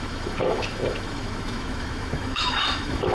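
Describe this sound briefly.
Drinking through a straw from a glass: a few soft sips and swallows.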